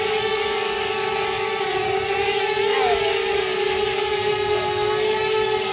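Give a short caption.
DJI Spark mini quadcopter flying, its propellers making a steady high hum that grows gradually louder.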